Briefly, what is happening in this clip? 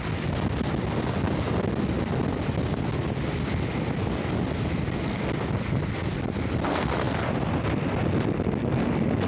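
Steady wind rushing over the microphone of a motorcycle moving at speed, mixed with engine and road noise.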